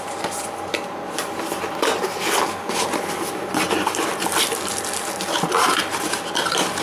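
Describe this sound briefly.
Plastic wrapping crinkling and a cardboard phone box with its packed accessories being handled by hands: irregular rustles, crackles and small clicks, with a faint steady hum underneath.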